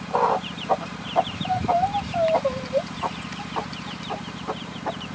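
A broody hen clucking repeatedly, about one or two short clucks a second, with one longer wavering call partway through. Over this, her newly hatched chicks peep in quick, high, falling chirps.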